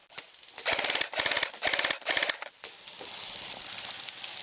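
Airsoft electric gun firing on full auto: four short bursts of rapid clicking, typewriter-fast, a little over half a second in, after a few scattered single clicks. A steady hiss follows.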